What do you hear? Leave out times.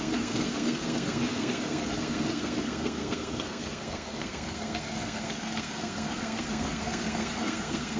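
Hollymatic 180-A mixer grinder running with both its mixing paddles and grinding auger engaged through the clutch: a steady hum from the three-phase electric motor and gear drive.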